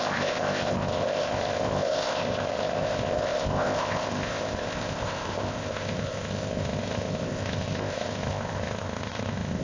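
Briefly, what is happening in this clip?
Light helicopter's rotor and turbine running at lift-off power as it rises off the pad, hovers low and flies away.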